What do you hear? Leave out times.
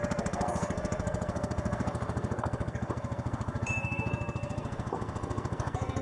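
Small single-cylinder stationary engine pushing an outrigger fishing boat under way, running steadily with a fast, even chugging beat.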